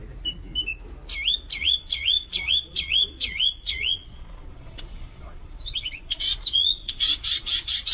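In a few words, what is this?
songbird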